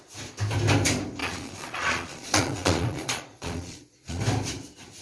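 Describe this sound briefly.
Flexible aluminium duct pipe crinkling and scraping as it is worked by hand onto a kitchen chimney hood, in a string of irregular rubbing bursts.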